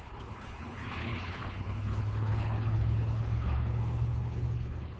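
A motor vehicle's engine running with a low, steady hum that grows louder about one and a half seconds in.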